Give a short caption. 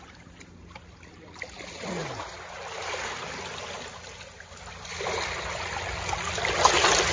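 Shallow water splashing and lapping around hands holding a steelhead submerged for release.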